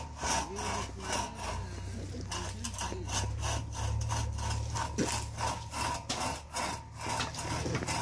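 Wood being sawn by hand, a steady back-and-forth rasp of strokes, about three a second.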